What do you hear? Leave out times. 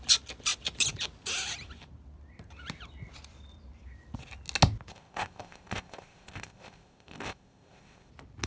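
Aluminium foil tape being handled and trimmed with a craft knife. Scattered small crinkles and clicks.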